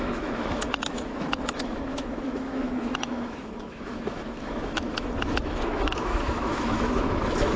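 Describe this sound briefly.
Mountain bike descending rough dirt singletrack, heard from a rider-mounted GoPro. Steady wind rush and rumble on the microphone, with the tyres crunching over dirt and rock.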